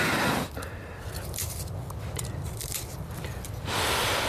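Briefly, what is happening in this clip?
A person blowing repeatedly on a small glowing ember cupped in the hands to coax it to life.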